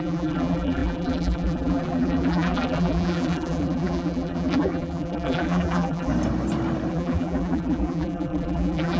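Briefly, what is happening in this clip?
JCB backhoe loader's diesel engine running steadily under work, with scattered knocks and clanks as it digs.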